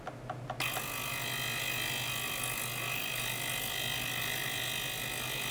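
Ultrasonic oscillation in a small ultrasonic cleaning bath with a probe in the water: after a few short clicks, a harsh buzz with many steady high tones switches on about a second in, runs evenly, and cuts off with a click near the end.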